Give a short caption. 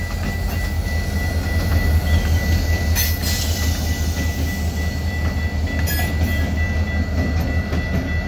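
EMD GP38-2 and GP40-2L diesel locomotives rumbling as they move a string of autorack cars through a crossing, the rumble slowly easing as they draw away.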